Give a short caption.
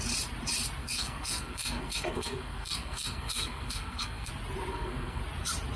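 Merkur Progress adjustable double-edge safety razor scraping through stubble on the upper lip.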